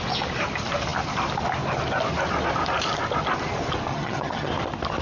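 A large dog eating chunks of watermelon rind and flesh: rapid wet chomping, smacking and slurping, many irregular clicks, with noisy breathing between bites.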